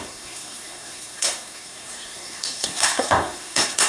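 Metal spoon scooping rice out of a plastic container and onto a plate: a soft knock at first, a single sharp tap about one and a half seconds in, then a quick run of taps and scrapes in the last second and a half.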